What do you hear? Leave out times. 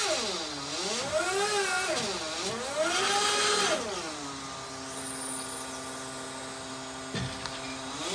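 Toyota 7FBMF40 electric forklift's motor whine, its pitch rising and falling again and again as the forks and mast are worked.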